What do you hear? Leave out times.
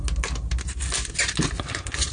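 One Piece card game booster pack wrapper being crinkled and torn open by hand: a run of irregular sharp crackles and rips in clusters.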